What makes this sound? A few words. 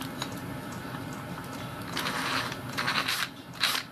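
cordless drill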